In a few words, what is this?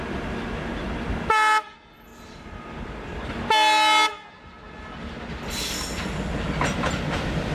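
train horn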